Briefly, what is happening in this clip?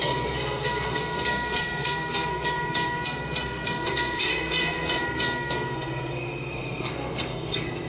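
Sound of an approaching CSX freight train.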